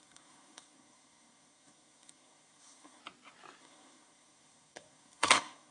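Hand work at a fly-tying vise: faint scattered ticks and small clicks as thread and materials are handled, then one short, sharp, loud clack about five seconds in.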